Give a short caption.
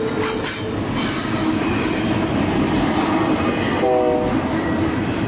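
Freight train's cars rolling past: a steady rumble and clatter of steel wheels on rail.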